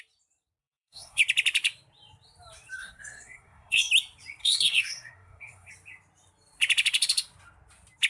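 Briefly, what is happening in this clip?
Male lesser green leafbird (cucak ijo mini) singing: loud, high-pitched phrases, many of them fast chattering trills, delivered in about a dozen short bursts with pauses between.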